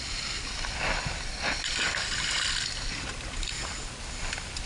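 Water lapping and sloshing against a small boat's hull, with a steady low rumble and a couple of sharp clicks.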